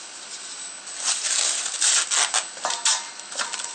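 Plastic cling film pulled off its roll and stretched over a steel bowl, crackling and crinkling in a run of noisy bursts that start about a second in.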